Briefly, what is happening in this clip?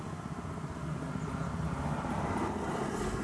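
Road vehicle engines running and passing.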